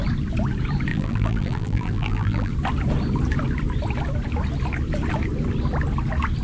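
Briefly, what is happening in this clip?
Water lapping and trickling against the shore: a continuous patter of small bubbly splashes over a steady low rumble.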